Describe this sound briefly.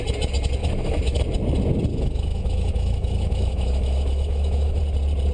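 Cessna 152's four-cylinder Lycoming engine being started, heard from inside the cabin. After a few faint clicks.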